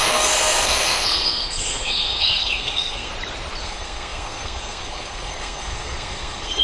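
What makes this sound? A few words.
electric whisk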